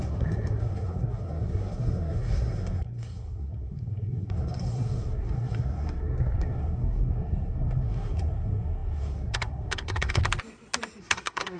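Steady low rumble of a car driving, heard from inside the cabin. It cuts off abruptly near the end, leaving a run of sharp clicks and rattles.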